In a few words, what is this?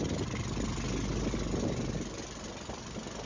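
boat engine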